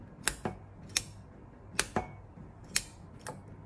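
Manual tufting gun clicking as its handle is squeezed and released, its needle punching yarn into the backing cloth: about six sharp clicks, roughly one a second, twice as a quick double click.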